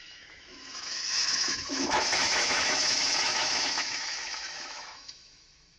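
Crane Plumbing pressure-assist toilet flushing: a loud rush of water into the bowl that builds over about a second, holds for a few seconds, then dies away.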